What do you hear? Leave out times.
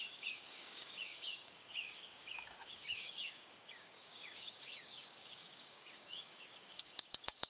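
Birds chirping over a light steady hiss.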